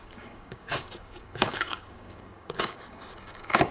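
Pocket knife slicing the packing tape on a cardboard box, a handful of short scraping cuts about a second apart.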